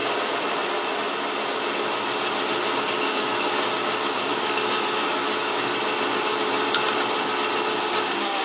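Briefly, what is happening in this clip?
Small metal lathe running steadily while a parting blade is fed by hand into the spinning stock to cut it off.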